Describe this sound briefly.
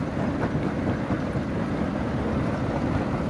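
Stone jaw crusher running, a loud continuous rumble dense with knocking and rattling as rock is broken.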